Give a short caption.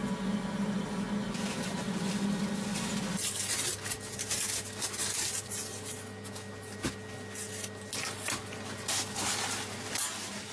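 Handling noise of an umbrella and its wooden handle being fitted and turned over on a wooden desk.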